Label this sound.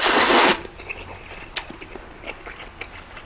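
slurping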